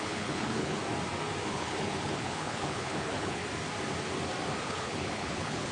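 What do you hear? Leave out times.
Many water jets of a large fountain spraying up and splashing back into the pool, a steady rushing hiss like heavy rain.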